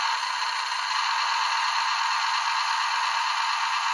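Engine sound from the onboard sound module of a 1:87 micro RC truck, played through its tiny speaker as the truck drives: a steady, thin, hissy running sound with no bass.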